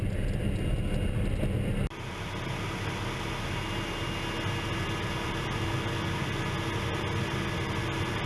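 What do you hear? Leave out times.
Cockpit noise of a Pilatus PC-6 Turbo Porter's turboprop engine and propeller during a short mountain-strip landing: a loud, steady drone.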